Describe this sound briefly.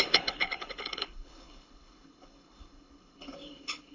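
A metal utensil clinking and scraping against an instant-coffee jar and a cup in quick rattling strokes.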